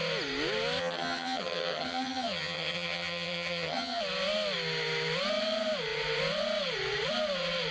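Armattan Rooster FPV racing quadcopter's brushless motors and propellers buzzing, heard from the drone itself, the whine swooping up and down in pitch about once a second as the throttle is worked.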